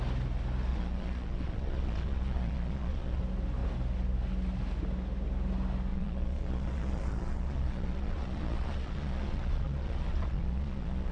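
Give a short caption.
Boat engine running steadily under way, with wind on the microphone and rushing water.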